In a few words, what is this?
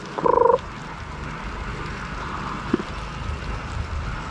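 rain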